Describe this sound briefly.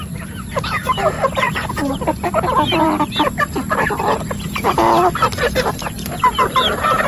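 A flock of mixed-breed native chickens clucking as they crowd in to be fed, many short calls overlapping.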